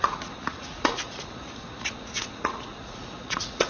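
Irregular sharp taps on a hard tennis court, from tennis balls bouncing and players' footsteps between points: about six in four seconds, the loudest about a second in.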